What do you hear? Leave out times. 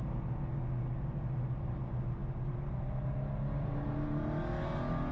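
Porsche 993 Cup's air-cooled flat-six, heard from inside the cabin. It runs steadily.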